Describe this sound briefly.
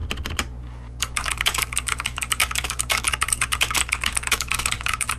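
Typing test on the Havit mechanical keyboard with light tactile Huano Brown switches: a fast, steady run of keystroke clacks.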